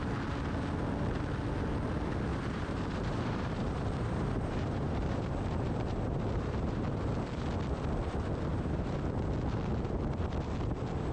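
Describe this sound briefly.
Kawasaki Ninja ZX-10R inline-four engine running at road speed, its note drifting slowly up and down, mostly covered by steady wind rush on the microphone.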